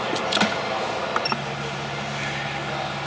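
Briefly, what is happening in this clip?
Steady drone and hiss of sewer jetting equipment running.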